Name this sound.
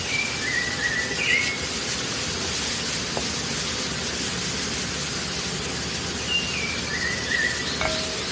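bird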